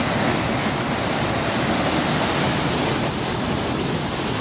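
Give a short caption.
Steady rushing of a rocky mountain stream pouring over a small waterfall, mixed with wind noise on the microphone.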